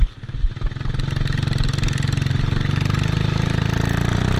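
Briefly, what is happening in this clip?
Racing ride-on lawn mower's engine running hard, heard from on board, with the machine rattling over the bumpy grass and dirt track. The engine note dips briefly a few times.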